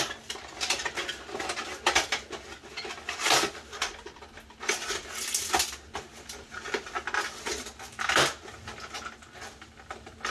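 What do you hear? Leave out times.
Cardboard collectible card box and its paper packaging being torn open and handled by hand: irregular ripping, crinkling and sharp clicks.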